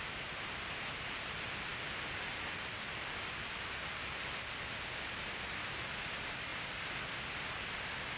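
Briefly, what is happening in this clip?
Steady, loud rush of wind and engine-propeller noise from a Van's RV-10 light aircraft in flight, heard through a camera mounted outside under the wing, with a hissing edge and no change in pitch.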